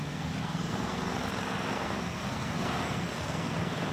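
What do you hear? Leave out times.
Off-road vehicle engine running.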